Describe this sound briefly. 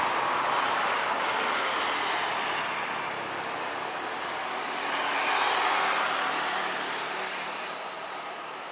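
Jet engines of an Airbus A330-900 (Rolls-Royce Trent 7000) running as the airliner taxis on the runway.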